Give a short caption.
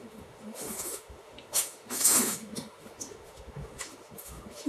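Instant ramen noodles being lifted and stirred in broth with chopsticks and a ceramic spoon: wet squishing and dripping.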